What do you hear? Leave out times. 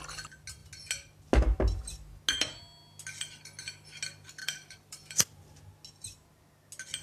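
Ceramic plates, cutlery and wine glasses clinking and knocking on a table: plates set down and forks tapping on plates, in many scattered sharp clinks, a few of which ring briefly.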